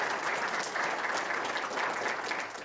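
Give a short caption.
Audience applauding.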